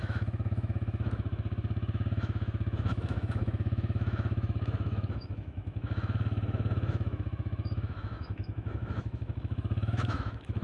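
Motorcycle engine running while being ridden, a steady, fast-pulsing hum that dips briefly about halfway and again near the end.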